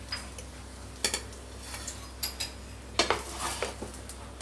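Steel spatula scraping and clicking against a non-stick tawa as it slides under and lifts a toasted bread sandwich: a few quiet, sharp clicks spread over several seconds, over a faint steady hum.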